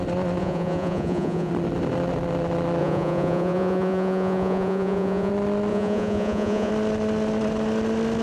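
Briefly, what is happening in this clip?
Suzuki GSX-R 1000 inline-four engine running at a steady cruise, heard from the bike itself with wind noise over the microphone.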